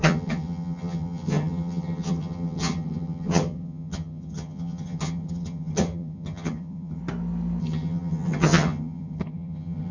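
Irregular sharp clicks and knocks from handling the Ridgid drain gun's red carrying case and its latch, about a dozen over the stretch, the loudest near the start, in the middle and near the end. A steady low hum runs underneath.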